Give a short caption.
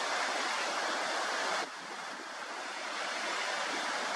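Fast river water rushing over rocks and down a small stepped cascade, a loud, steady rush.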